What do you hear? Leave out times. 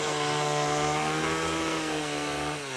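Stihl HS 60 two-stroke hedge trimmer cutting a hedge, its engine revving up and down over and over.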